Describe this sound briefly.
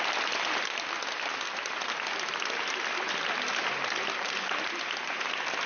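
An audience applauding: many hands clapping steadily, a dense patter that keeps up at an even level throughout.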